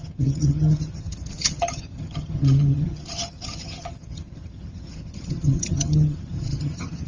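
Burnt, charred cheese puffs being handled and crumbled by hand on a clay plate, with a handful of short, sharp, scratchy crackles. Near the end a lighter is struck and lights.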